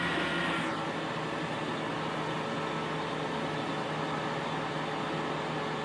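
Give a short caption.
Semi truck's diesel engine running steadily while its tipping bed lifts a load of hay bales.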